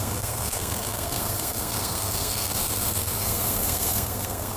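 Oiled halibut fillets sizzling steadily in a hot grill pan and frying pan, a fine crackling hiss, with a couple of faint clicks under a second in.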